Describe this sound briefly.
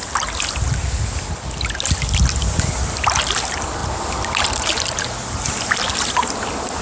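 Kayak paddle working calm water: short splashes and drips from the blades at irregular intervals.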